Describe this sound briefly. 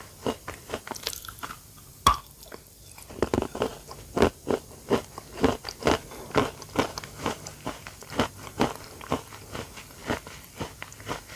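Person biting and chewing a dry lump of chalk: a steady run of crunches.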